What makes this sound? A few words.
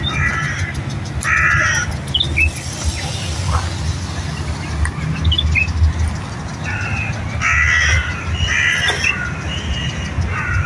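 bird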